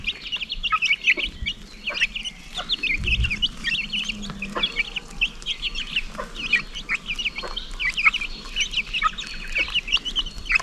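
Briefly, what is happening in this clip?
A flock of baby chicks peeping continuously, many short high chirps overlapping one another, with a few brief low rumbles underneath.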